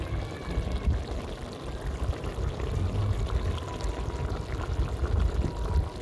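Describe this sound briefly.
Curry simmering in a clay pot over the fire: a steady rushing, watery noise with a low rumble.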